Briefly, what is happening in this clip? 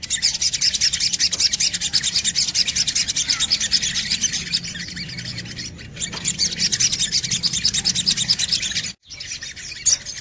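Male olive-backed sunbird singing: rapid, high-pitched rattling trills broken by sharp chirps.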